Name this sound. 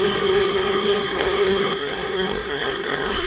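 lathe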